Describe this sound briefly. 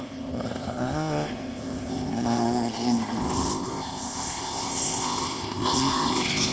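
Small dirt bike engine revving up and down as it rides around, its pitch rising and falling with each throttle change.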